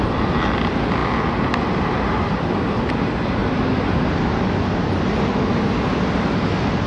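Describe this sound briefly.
Intermodal freight train's container-laden well cars rolling slowly along the rails: a steady noise of wheels on track.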